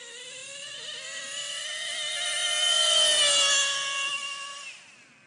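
Traxxas Jato nitro RC truck's small glow-fuel engine running at high revs as the truck races past. It grows louder with rising pitch to its loudest about three seconds in, drops a little in pitch as it goes by, then fades away quickly about four and a half seconds in.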